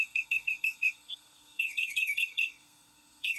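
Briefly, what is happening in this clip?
Backyard songbirds chirping.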